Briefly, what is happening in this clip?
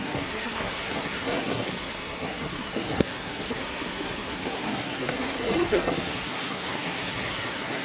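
Wind buffeting the microphone over surf on a rough sea, a steady rushing noise with a few brief clicks.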